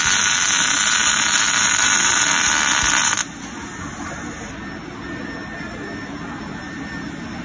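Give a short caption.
MIG (gas-shielded wire-feed) welding arc buzzing steadily as an automatic welder's rotating torch runs a circular seam around a nozzle on a steel plate.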